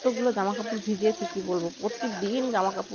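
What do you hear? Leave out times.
Fish pieces sizzling as they fry in oil in a steel wok, with a ladle stirring a pot on the next burner. A woman's voice talks over it almost throughout and is the loudest sound.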